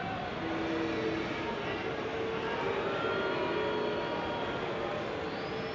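Steady noise of a large ballpark crowd, with scattered individual shouts and calls rising out of it.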